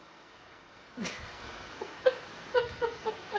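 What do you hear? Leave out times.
A young child's high-pitched giggling.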